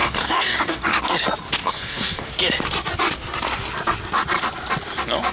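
German shepherd panting in quick, irregular breaths.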